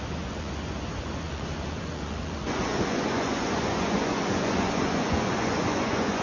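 A flood torrent of muddy water rushing, a steady loud roar of water with no break. About two and a half seconds in it becomes louder.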